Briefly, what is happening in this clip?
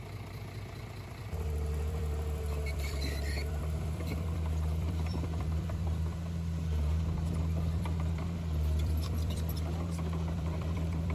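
Heavy construction machine's diesel engine running steadily.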